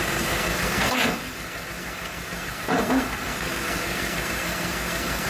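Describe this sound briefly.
Heavy diesel engine idling steadily with a low pulsing beat. A few short sharp knocks break it.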